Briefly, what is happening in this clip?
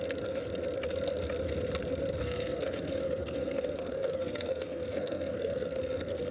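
Steady droning hum with rushing noise from travel along a road, unchanging throughout, with a few faint clicks.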